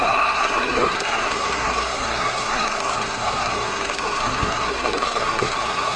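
Axial Yeti XL RC truck's brushless electric motor and drivetrain whining at a steady high pitch as it drives along. A few short knocks come from the truck rolling over bumps.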